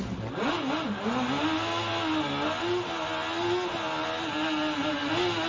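A small hatchback race car's engine, heard from inside the cabin, runs hard at high revs on track. Its pitch dips twice in quick succession about a second in, then holds high with slight wavering.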